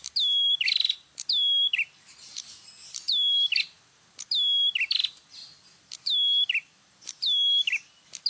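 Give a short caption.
Ashy tailorbird (prenjak kepala merah / cemplik) calling over and over.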